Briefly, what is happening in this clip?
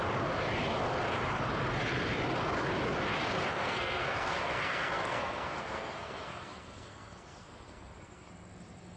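Twin rear-mounted turbofans of an Embraer ERJ-family regional jet landing: a low steady engine hum.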